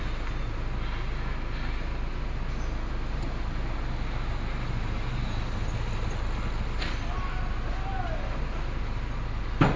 106台灣台北市大安區大學里 - Intersection
Construction noise, Demolition waste transporting bricks, The crowd on the road with the vehicle, Binaural recordings, Sony PCM D50 + Soundman OKM II
Daan District, Taipei City, Taiwan, 28 October 2013